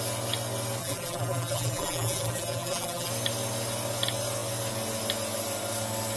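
Two-stage 2 CFM vacuum pump running steadily under a low steady hum, with a few faint ticks.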